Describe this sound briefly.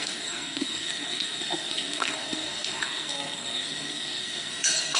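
Scattered light clinks and knocks of dishes and utensils at a table.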